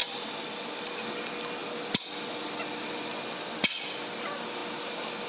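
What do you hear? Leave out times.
Hydraulic torque wrenches breaking out flange nuts.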